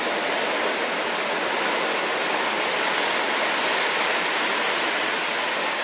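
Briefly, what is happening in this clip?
Heavy typhoon surf breaking on a rocky shore.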